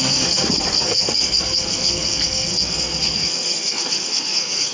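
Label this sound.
insects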